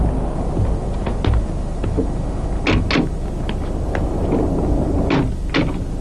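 Scattered footsteps and light knocks as people move off across a room, over a faint steady hiss. The loudest come as a pair about two and a half seconds in and a sharper knock about five seconds in.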